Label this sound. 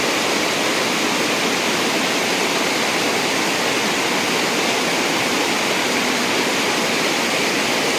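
stream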